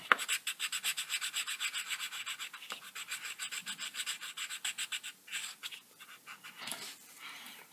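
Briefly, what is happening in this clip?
Red coloured pencil scratching faintly on paper in quick back-and-forth strokes, shading in small hearts, with a few sharper ticks of the pencil tip along the way.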